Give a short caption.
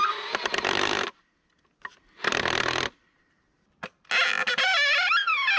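Power drill driving wood screws into pine, in three runs, the last one the longest.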